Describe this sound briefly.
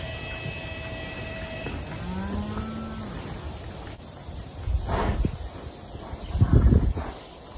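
Steady high-pitched chorus of crickets and other insects.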